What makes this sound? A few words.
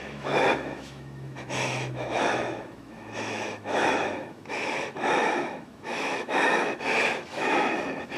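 breathing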